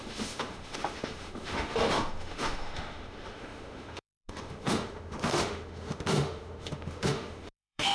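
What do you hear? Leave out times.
Irregular knocks, scrapes and clatter of furniture being carried and old carpet being pulled up and rolled, broken by two very short dropouts to silence.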